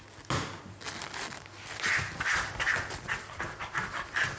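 Bread dough worked by hand on a wooden worktable: one loud slap of dough on the table about half a second in, then a quick, irregular run of shorter slaps and smacks as the dough is lifted, slapped and folded.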